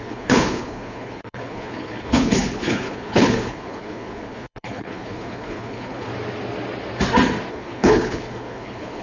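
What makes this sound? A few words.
punching bag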